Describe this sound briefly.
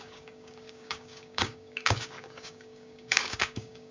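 Eating sounds: a metal fork clicking and scraping in a plastic container of beet salad, with scattered sharp clicks and chewing, over a steady hum.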